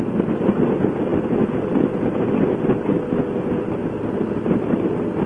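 Steady wind rush and motorcycle riding noise picked up by a helmet intercom microphone at road speed, with many small irregular crackles from air buffeting the mic.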